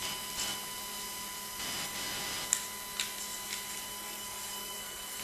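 Low room tone dominated by a steady electrical hum from the sound system, with a few faint clicks and a brief soft rustle as papers and the laptop are handled.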